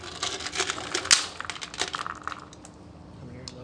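Small clicks and rattles from an Archon Type B polymer-frame pistol being handled and turned over in the hands, with one sharper click a little over a second in.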